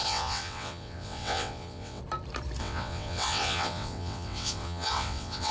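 Metal spoon stirring chunks of chicken and herbs in a stainless-steel pot, clinking against the pot's side at irregular intervals, with one louder clink near the end. A steady low hum runs underneath.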